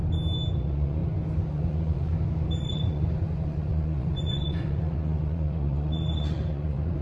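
Otis Gen2 traction elevator car riding upward, a steady low hum of travel inside the car. Four short high beeps come about every one and a half to two seconds, in step with the floor display changing: the floor-passing signal as the car goes by each floor.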